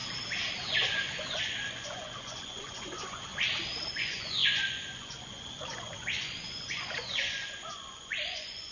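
Tropical forest ambience: a bird call repeated in overlapping pairs every few seconds, each note rising and then falling, over a steady high insect hum.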